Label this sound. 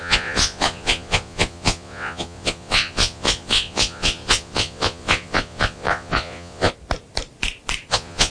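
hand slapping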